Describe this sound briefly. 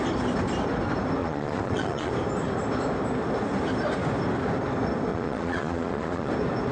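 Belt conveyor of a cement-bag truck loader running steadily, with scattered short knocks over the machine noise.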